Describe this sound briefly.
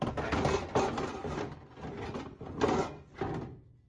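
Metal baking sheets scraping and clattering against each other and the drawer as they are dragged out of the storage drawer under an oven, with a few sharp knocks.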